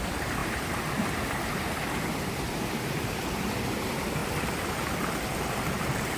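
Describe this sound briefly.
Steady rush of running water from a rocky forest creek fed by a waterfall a short way upstream.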